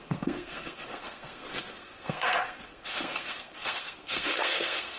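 Hands pressing and smoothing a wet felt hood over a hat block wrapped in a plastic bag: the plastic crinkles and rustles, with a couple of soft knocks near the start and the rustling growing denser in the second half.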